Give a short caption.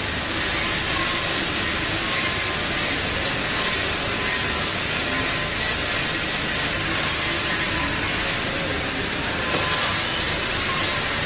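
A robotic MIG welding arc burning steadily on a steel frame, giving a dense, continuous crackle that does not break off.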